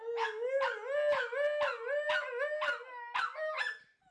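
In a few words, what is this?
dog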